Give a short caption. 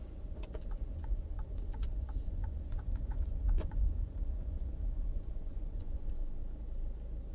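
Steady low rumble of a car's engine and tyres heard from inside the cabin as it drives slowly along a road.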